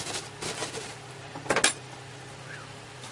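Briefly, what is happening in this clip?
A knife scraping and chopping at a crumbly lump of dried cigarette tar on a hard surface: a run of scratchy strokes and clicks.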